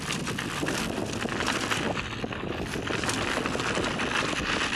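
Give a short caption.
Wind rushing over the camera microphone as a Commencal enduro mountain bike rolls down a dirt singletrack.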